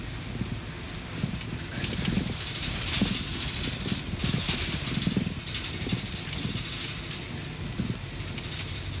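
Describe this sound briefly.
Inside an MBTA RTS transit bus under way: the diesel engine and road noise make a steady low rumble, broken by frequent irregular knocks and rattles from the bus body.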